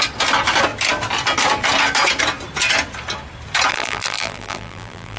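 Slightly bent sheet-metal engine cooling tin rattling and clanking against an air-cooled VW Type 3 flat-four engine as it is forced into place. Rapid metallic clatter comes in bunches and stops about five seconds in.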